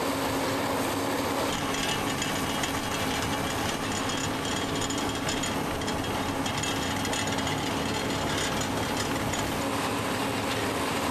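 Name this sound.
tile digging machine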